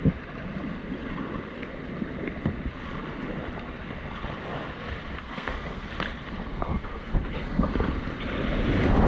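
Whitewater rapids rushing steadily around a kayak, with a few short knocks and splashes from paddle strokes. The rush grows louder near the end as the boat nears a drop.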